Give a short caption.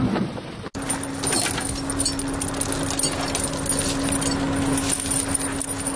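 Steel snow chains on a timber truck's wheels clinking and jangling as they are handled and taken off, over the steady hum of the truck's running engine.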